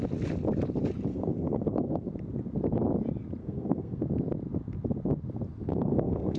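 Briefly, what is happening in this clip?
Heavy wind rumbling on the microphone, with water sloshing as a person wades through shallow tidal water in chest waders.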